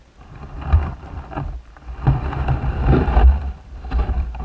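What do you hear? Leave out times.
Muffled audio from a camera submerged in a creek.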